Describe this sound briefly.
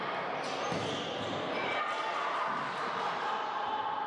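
Indoor volleyball rally in an echoing gym: players' shouted calls and voices over the ball being struck several times, each hit a dull thud.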